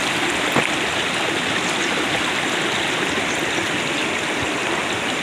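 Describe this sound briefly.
Steady rushing of a stream.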